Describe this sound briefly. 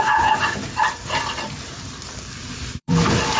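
Soy-sauce seasoning bubbling and sizzling at the boil in a pan while a wooden spatula stirs and scrapes through it, with sliced hot green chillies just added to cook briefly.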